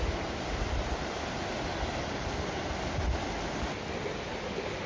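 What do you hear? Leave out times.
Shallow rocky creek rushing over stones: a steady hiss of flowing water.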